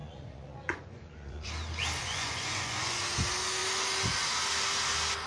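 Ralli Wolf RW-SD10 corded electric screwdriver drill being test-run after repair with its carbon brushes refitted. A click about half a second in, then the motor starts and runs steadily with a high whine for nearly four seconds before stopping near the end.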